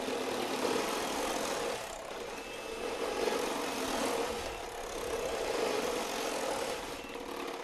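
Cordless reciprocating saws running flat out, their blades cutting through 3-inch Schedule 40 PVC pipe. The sawing noise is loud and continuous, and starts abruptly just after the beginning.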